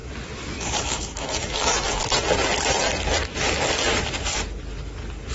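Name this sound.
tissue paper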